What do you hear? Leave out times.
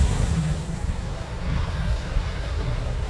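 Wind noise on the microphone over waves washing and breaking against shoreline rocks.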